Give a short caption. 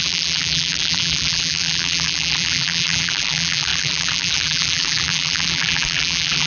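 Sliced onions sizzling in hot oil in a frying pan, a steady sizzle that starts the moment they are dropped in.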